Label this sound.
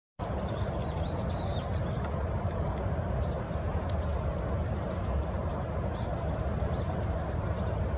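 ambient noise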